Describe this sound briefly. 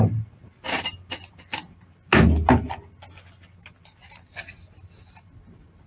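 Handling noise from studio equipment near the microphone: irregular clicks, rustles and knocks.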